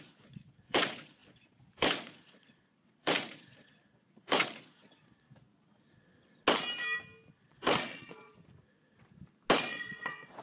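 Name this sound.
gunshot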